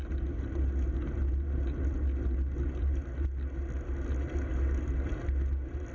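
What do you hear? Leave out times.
Steady wind rumble on a bicycle-mounted camera's microphone over road and traffic noise while riding, with a car following close behind.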